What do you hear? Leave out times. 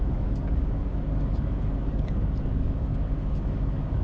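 Inside the cab of a DAF XF 530 truck: its PACCAR MX-13 inline-six diesel runs at a steady pitch under a constant road rumble.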